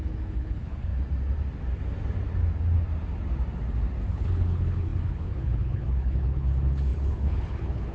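Street traffic: cars running past, a steady low rumble with engine tones that rise and fade.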